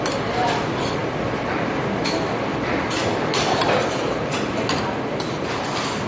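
Metal spoon clinking and scraping against a heavy black pot of soup while eating: a dozen or so irregular sharp clinks, the loudest about three and a half and five seconds in, over a steady background hum.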